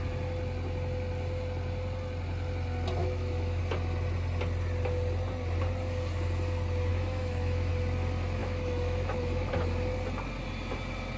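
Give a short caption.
JCB 3DX backhoe loader's diesel engine running steadily as the backhoe digs and loads mud, with a steady whine over it and a few light knocks.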